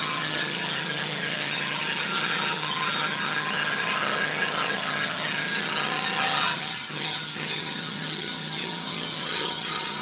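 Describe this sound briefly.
Pressure washer running steadily, its motor's hum under the hiss of the high-pressure water spray on a building wall.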